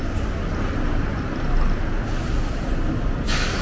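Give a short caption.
Street traffic noise: a steady rumble of passing vehicles, with a short hiss late on.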